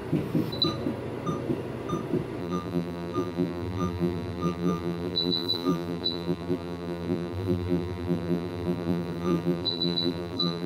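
Surgical monitor beeping with an anaesthetised dog's pulse, short even beeps about one and a half a second, over a low, fast fluttering noise. Quick clusters of higher chirps come about five seconds in and again near the end.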